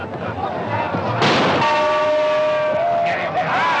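Crowd at a boxing match cheering and yelling, starting suddenly about a third of the way in, with one voice holding a long shout that rises in pitch before it breaks off.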